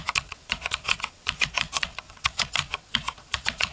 Sound effects > Other mechanisms, engines, machines
Slow Methodical Typing
Slow and methodical typing on a mechanical keyboard. Recorded using a Pyle PDMIC-78